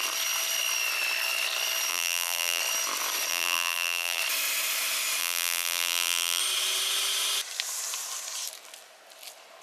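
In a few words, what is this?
hand mixer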